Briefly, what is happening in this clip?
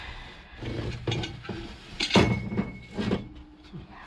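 Hand tools knocking and clanking against metal parts of an engine while a wrench works at a seized thermostat-housing bolt.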